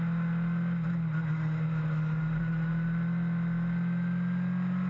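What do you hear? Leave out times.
Onboard sound of a Skip Barber open-wheel race car's four-cylinder engine running hard, its pitch climbing slowly and falling sharply at each gear change.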